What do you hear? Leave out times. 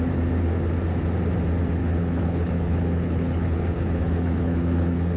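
De Havilland Canada DHC-6-300 Twin Otter's turboprop engines and propellers running steadily in flight, heard inside the cabin: a loud, low propeller hum over a rushing noise.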